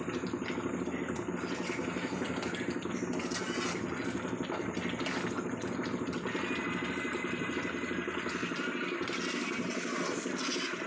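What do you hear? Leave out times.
Curry cooking in an aluminium pan on a gas stove: a steady low rushing noise.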